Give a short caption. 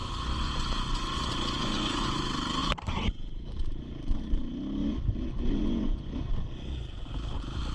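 KTM enduro motorcycle ridden along a dirt trail, its engine revving up and easing off with the throttle, with clatter from the bike over rough ground.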